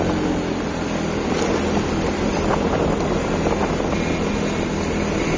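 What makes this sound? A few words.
motorcycle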